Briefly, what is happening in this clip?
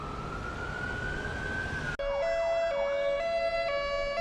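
Sirens of several London police vans and cars responding, their wails rising and falling out of step with one another.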